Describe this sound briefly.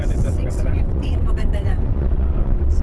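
Two people talking inside a moving car over a steady, loud rumble of road and engine noise at motorway speed.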